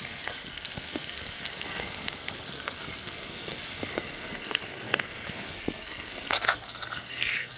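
Open wood campfire crackling, with scattered small pops over a steady hiss, and a brief louder noise about six and a half seconds in.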